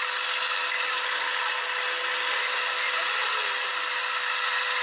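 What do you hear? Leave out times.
A steady high whir with a thin, unchanging whine runs under soft stirring of a thick, simmering coconut-milk sambal with a wooden spatula in an aluminium pot.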